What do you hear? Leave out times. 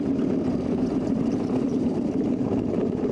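Motorized toy train's motor and gears whirring steadily as it runs along its track, heard loud and close from a camera riding on the train.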